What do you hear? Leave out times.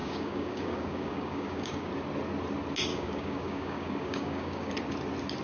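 A person eating by hand at close range.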